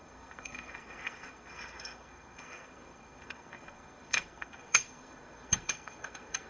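Light scraping and small metal clicks as steel parts are worked into a CO2 air rifle's tube. In the second half come a few sharp separate clicks, one with a dull knock as the tube is stood on end on the bench.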